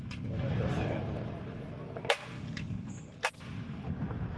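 Aerial firework shells bursting overhead: two loud sharp bangs a little over a second apart and a few fainter pops, over a low continuous rumble.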